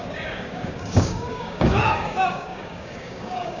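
Two heavy thuds in a boxing ring, about two-thirds of a second apart, as the fighters exchange blows.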